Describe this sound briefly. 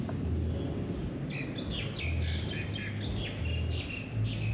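Birds chirping.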